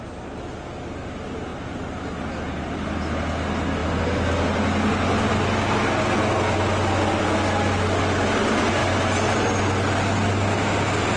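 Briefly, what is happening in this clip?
Great Western Railway HST with Class 43 power cars passing.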